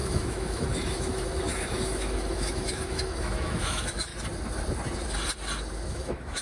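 Steel lifting chain clinking and rattling as it is handled and wrapped, with sharp metal clicks coming thickest in the second half, over a steady low mechanical rumble.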